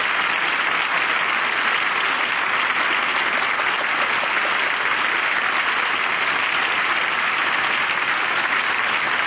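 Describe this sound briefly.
Large audience applauding.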